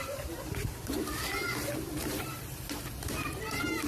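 Cooking utensils clicking and scraping against a wok while a stir-fry of sea snail meat and vegetables is stirred, with voices in the background.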